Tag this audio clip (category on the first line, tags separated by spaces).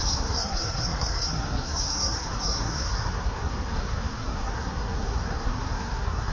Soundscapes > Nature
alice-holt-forest field-recording meadow natural-soundscape nature raspberry-pi